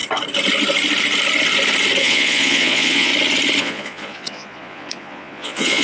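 Industrial single-needle sewing machine stitching a seam in soft fabric, in two runs: a long run of about three and a half seconds, a pause with a couple of sharp clicks, then a shorter run near the end.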